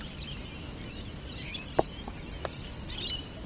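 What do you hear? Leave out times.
A small hooked fish splashing at the water's surface in several short bursts as it is played in on light spin tackle, over water lapping against the rocks. Occasional short knocks come through.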